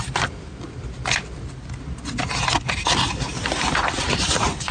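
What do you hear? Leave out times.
Paper pages of an old desk diary being turned by hand, rustling in irregular bursts with sharp flicks and snaps between them.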